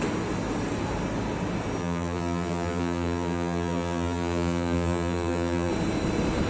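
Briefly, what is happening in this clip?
Plastic injection moulding machine running.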